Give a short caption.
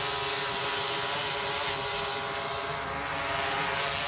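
A steady motor hum that holds one pitch throughout.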